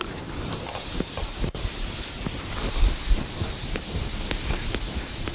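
Board duster wiping across a chalkboard in repeated strokes, a soft scrubbing, with a few light knocks along the way.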